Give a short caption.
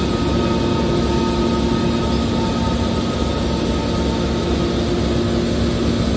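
Hydraulic power unit of a scrap-metal baler running steadily: a constant machine hum with several steady tones over a noisy bed.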